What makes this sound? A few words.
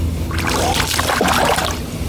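fish splash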